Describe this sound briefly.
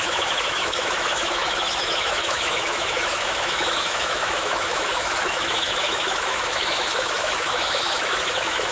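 A small stream spilling in a low waterfall over rock ledges into a pool: a steady rush of water with trickling and splashing.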